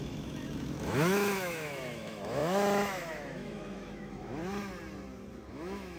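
Chainsaw engine revved up and let back down four times; the first two revs are the longest and loudest, the last two shorter and fainter.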